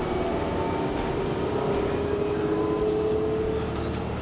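Cabin sound of a 2011 New Flyer D40LFR city bus under way: its Cummins ISL9 diesel and Allison B400R transmission give a steady whine over a low rumble. The whine slowly rises in pitch as the bus gathers speed, and there is a light rattle near the end.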